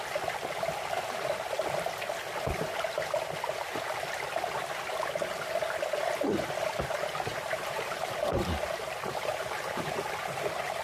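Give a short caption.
Steady running water, like a small stream, with a few faint knocks.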